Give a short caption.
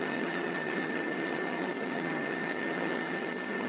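Helicopter's turbine engines and rotor running, heard from inside the cabin while it lands.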